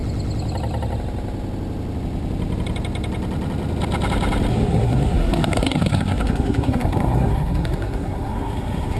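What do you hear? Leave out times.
Slowed-down live sound from a bird feeder where house sparrows are feeding and flapping, drawn out into a low, murky rumble that sounds creepy.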